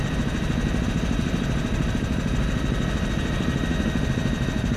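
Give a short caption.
Bell helicopter's engine and rotor heard from inside the cabin in level flight.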